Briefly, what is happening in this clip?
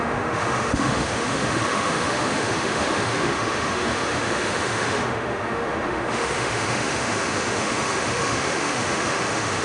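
Steady rushing machine noise with a faint steady whine.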